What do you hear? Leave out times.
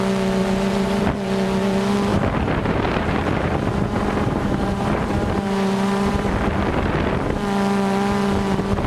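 DJI Phantom 2 quadcopter's motors and propellers heard from its onboard camera: a steady buzzing hum with overtones over a rushing wind noise.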